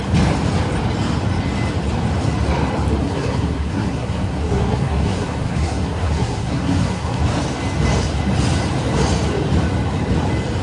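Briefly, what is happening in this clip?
A long freight train of autorack cars rolling slowly past at close range: a steady rumble of wheels on rail, with an occasional louder knock.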